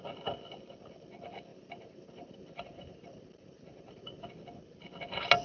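Pen writing a short note in the margin of a paperback book page: faint, quick scratching strokes on paper, with a louder cluster of strokes and taps near the end.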